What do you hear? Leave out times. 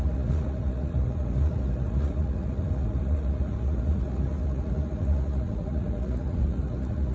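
Airliner cabin noise while taxiing after landing: a steady low rumble with a faint steady whine running through it.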